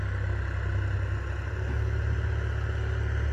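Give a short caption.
New Holland 3600-2 tractor's three-cylinder diesel engine running steadily as it pulls an implement across a tilled field.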